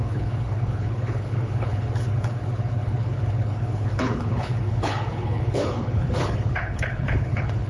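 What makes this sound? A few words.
tongs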